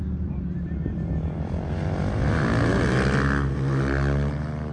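A superbike going past at racing speed: its engine note swells about two seconds in, is loudest around the middle and falls away as it goes by, over a steady low engine drone.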